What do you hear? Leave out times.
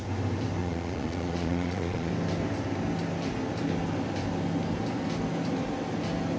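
Steady in-flight cabin noise of a McDonnell Douglas MD-83, its rear-mounted Pratt & Whitney JT8D turbofans and the airflow giving a constant hum with faint regular ticks.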